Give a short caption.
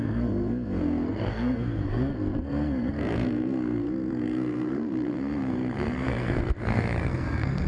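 Motocross bike engine heard up close from the camera rider's own bike, revving up and dropping back again and again through gear changes and corners.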